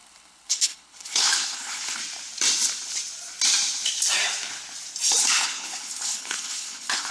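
A doubles tennis rally on an indoor hard court: the ball is struck by rackets and bounces, a sharp pop roughly once a second, each echoing in the hall, with the players' shuffling footsteps between hits.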